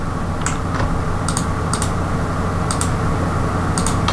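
Computer mouse clicks and keyboard key presses: scattered sharp clicks at uneven intervals, with several in quick succession near the end, over a faint steady low hum.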